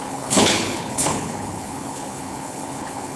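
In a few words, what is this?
laminating machine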